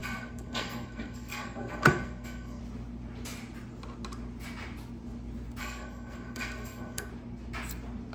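Light metallic clicks and taps of hand-tool handling as a chuck key is fitted into a keyed drill chuck to loosen and remove a center drill. A sharper click comes about one and a half seconds in, over a steady low hum.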